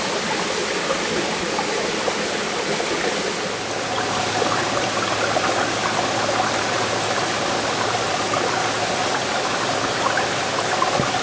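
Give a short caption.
A small stream running over rocks.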